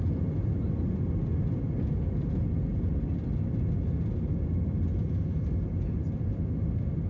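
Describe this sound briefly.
Airbus A320 jet engines running at high power for take-off.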